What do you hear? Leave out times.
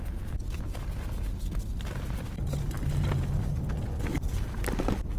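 Hands crushing and crumbling gym chalk chunks and soft chalk reforms: dry crunching full of small crackles, with a powdery rustle as the crumbled chalk is pressed and sifted between the fingers.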